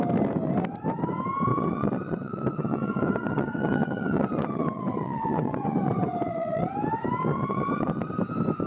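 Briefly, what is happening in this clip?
Vehicle siren sounding a slow wail.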